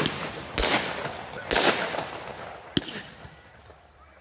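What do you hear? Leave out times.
A fireworks display: rapid volleys of bursting shells with crackling reports, near-continuous for most of the time.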